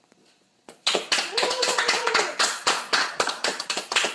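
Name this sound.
applause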